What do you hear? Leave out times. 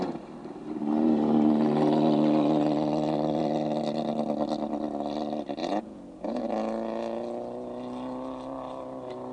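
Small hatchback rally car's engine revving hard on a gravel stage. It grows loud as the car comes past.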